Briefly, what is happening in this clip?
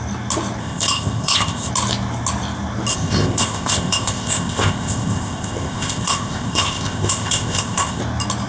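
Eating utensils tapping and clinking against a ceramic bowl in scattered sharp clicks, over a steady low hum.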